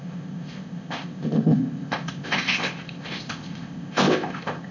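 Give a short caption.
Steady low hum of workshop machinery with a few knocks and clunks of wood being handled.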